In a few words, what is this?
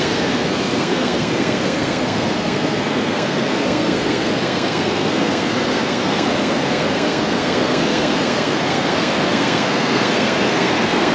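river rapids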